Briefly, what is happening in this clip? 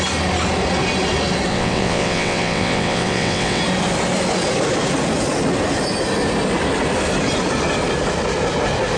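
Freight cars of a BNSF mixed freight train rolling past close by: a steady rumble and clatter of steel wheels on the rails, with a thin, high wheel squeal running through it.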